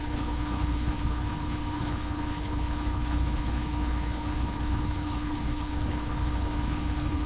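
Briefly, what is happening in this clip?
Steady low hum and hiss under a high, pure whine.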